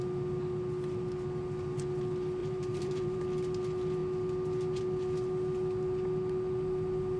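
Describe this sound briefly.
Cabin noise inside an Airbus A320 taxiing on the ground, its engines at idle: a low rumble with a steady hum that holds one pitch throughout.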